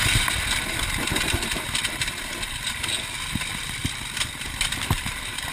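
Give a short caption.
Enduro motorcycle engine running hard and rising and falling with the throttle while the bike rattles and knocks over a rough dirt track.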